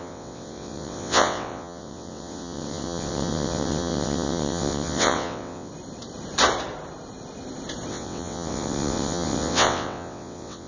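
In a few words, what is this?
shotgun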